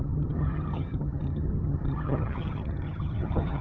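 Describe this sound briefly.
Wind on the microphone and choppy sea water washing against a kayak hull, with a couple of faint knocks.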